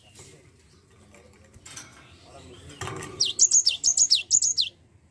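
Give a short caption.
Cinereous tit (gelatik batu) calling.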